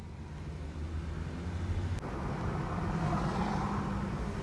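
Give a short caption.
Car driving.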